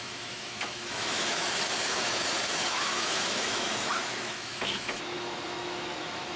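A click, then a loud rushing hiss that swells for about three seconds and dies away, followed by a few sharp clicks.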